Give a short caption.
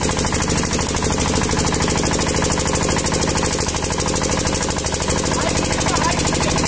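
Prakash 6 kVA welding generator's 14 HP diesel engine running steadily at 1500 RPM with a fast, even knocking beat.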